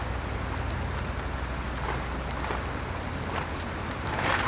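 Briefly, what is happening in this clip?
Steady rushing of a rocky stream together with the open flame of a small wood gas stove, with a few sharp crackles from the fire.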